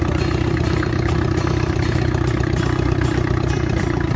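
Old farm tractor engine idling steadily and close by, with a fast even firing pulse and a light mechanical clatter.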